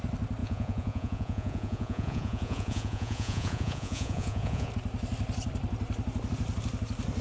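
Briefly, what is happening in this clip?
Dirt bike engine running at low speed on a rough trail.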